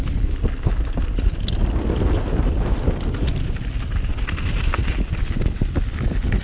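Mountain bike riding fast down a dirt trail: tyres rolling over gravel, with many small knocks and rattles from the bike over bumps and heavy wind rumble on the camera's microphone.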